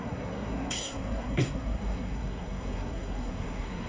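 Metal cutlery clinking twice against a bowl, about a second in and again half a second later, while breadcrumbs are spooned into a meatball mixture.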